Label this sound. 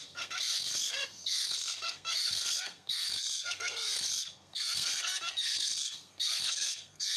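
myna chick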